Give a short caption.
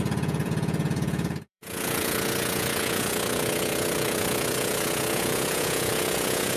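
Small engine of a motorized outrigger boat (bangka) running steadily under way.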